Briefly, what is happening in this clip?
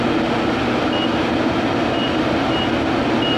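ProtoTrak CNC lathe control keypad beeping as its keys are pressed: about six short, high beeps at irregular intervals over a steady background hum.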